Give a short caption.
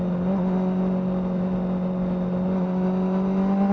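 Kawasaki ZX-6R's inline-four running through a Yoshimura undertail exhaust.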